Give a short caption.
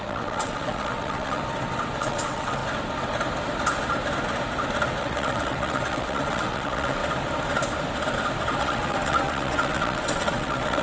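Diesel-electric locomotive engine running at the head of a passenger train, first at a steady idle.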